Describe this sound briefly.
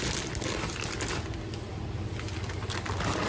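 Plastic bag of shredded cabbage coleslaw mix crinkling and rustling as it is handled and opened, louder in spells.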